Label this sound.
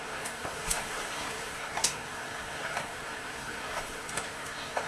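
chewing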